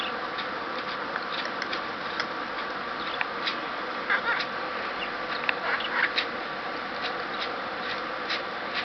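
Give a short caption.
Male budgerigar babbling softly, a quiet chattering warble broken by many small clicks and short chirps, as he makes courtship and mating moves.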